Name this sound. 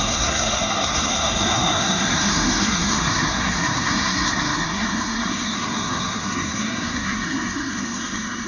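RC tractor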